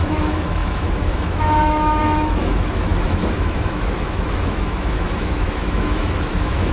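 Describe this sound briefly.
WAP-4 electric locomotive running at speed, heard from inside its rear cab as a loud, steady low rumble.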